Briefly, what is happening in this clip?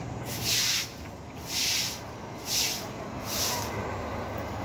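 Stiff stick broom sweeping wet concrete in regular swishing strokes.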